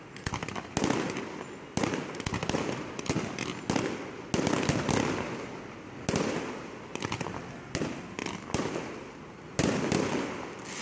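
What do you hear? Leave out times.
Fireworks display.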